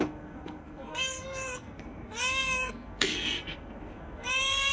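Domestic cat meowing three times, the last call the loudest and held for about a second.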